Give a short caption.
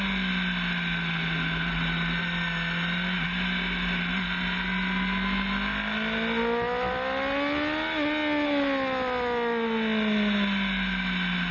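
Onboard sound of a sport motorcycle's engine lapping a race track, its note climbing under throttle and sinking as it slows.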